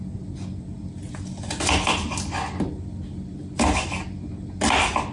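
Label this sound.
knife chopping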